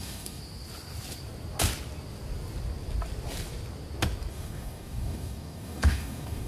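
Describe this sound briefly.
A series of about seven sharp knocks at irregular intervals.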